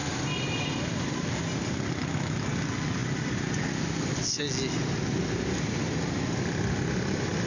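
Steady engine and street-traffic noise heard from the back of a moving motorcycle in busy traffic, with a brief voice about four and a half seconds in.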